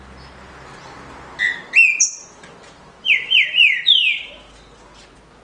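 Green-winged saltator (trinca-ferro) singing a short, loud whistled phrase. Two upward-hooked notes come about one and a half seconds in, then four quick downslurred whistles, the last one starting highest.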